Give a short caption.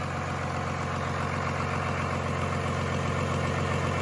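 Newly installed Cummins 6BT 12-valve inline-six turbo diesel idling steadily during its break-in run, with an injection pump that sounds right to the builder.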